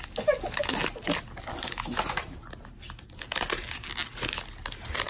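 Foil wrapper of an Allen & Ginter baseball card pack crinkling and tearing as it is pulled open by hand, in irregular crackles.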